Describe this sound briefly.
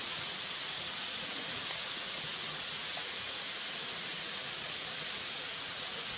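Steady, even hiss with a high-pitched edge.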